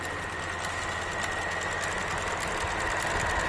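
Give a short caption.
Juki HZL-7800 computerised sewing machine running at a steady speed, sewing an overlock stitch, its motor giving a steady whine.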